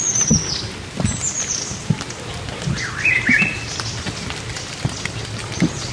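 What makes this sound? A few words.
footsteps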